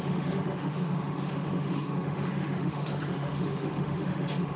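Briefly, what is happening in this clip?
Fingers mixing and squeezing rice with curry on a plate, giving soft wet squishing and small clicks, over a steady low hum.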